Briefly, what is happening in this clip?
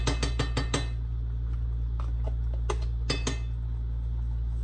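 Metal spoon clinking against a cooking pot and containers.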